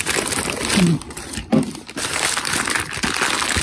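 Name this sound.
plastic bag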